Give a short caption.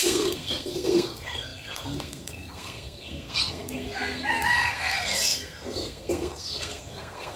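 Birds chirping and twittering.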